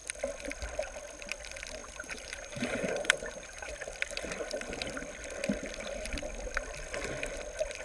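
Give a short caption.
Muffled underwater water noise picked up by a submerged camera.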